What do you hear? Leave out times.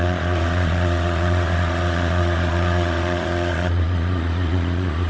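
Outboard motor running at speed, pushing a fishing boat along the river.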